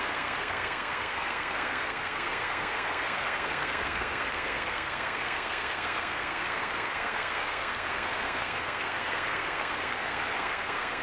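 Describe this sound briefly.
Concert hall audience applauding, a dense, steady clapping that holds an even level throughout.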